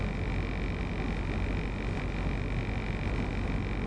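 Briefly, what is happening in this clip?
Tugboat's diesel engines running steadily under way, a loud even rumble with a constant high whine.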